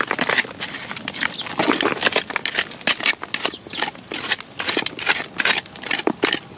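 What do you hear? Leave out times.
A hand scraping and digging through damp, crumbly soil: irregular quick scratches and crumbling clicks.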